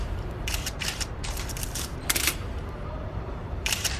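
Camera shutters clicking in several short bursts, a second or so apart, over a low background hum.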